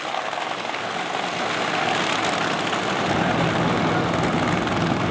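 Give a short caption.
Two nitro Funny Car engines running loud on the drag-strip starting line.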